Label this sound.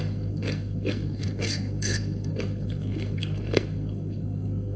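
chewing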